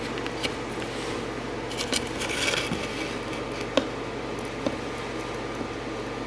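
Steady low room hum with handling noise: a few light clicks, a brief scraping rustle about one and a half to two and a half seconds in, and the sharpest click about three and a half seconds in.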